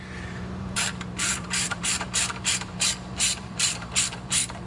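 Ratchet driving a Torx 20 bit to tighten a screw: a regular run of pawl clicks, about three a second, starting about a second in.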